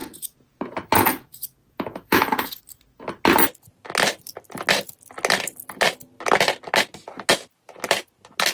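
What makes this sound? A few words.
coins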